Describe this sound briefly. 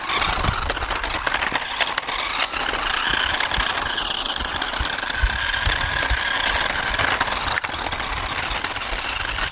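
Toy remote-control car driving on rough concrete: its small battery-powered motor whines over the rasp of the wheels.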